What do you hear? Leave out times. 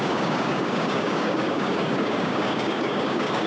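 Saxon IV K (Saxon-Meyer) narrow-gauge steam locomotive working a freight train of open wagons past and away.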